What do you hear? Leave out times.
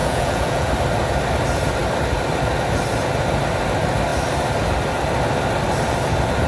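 Ford F-150 pickup's engine idling steadily, heard close up in the engine bay, with the hiss of suction at an open four-wheel-drive vacuum hose as a hand moves over it. Vacuum is reaching this point, so the vacuum lines and reservoir are good up to here.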